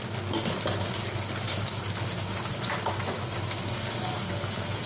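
Thick spiced tomato-onion masala paste sizzling gently in a nonstick frying pan on a gas flame, with a few faint clicks from the spatula in the pan.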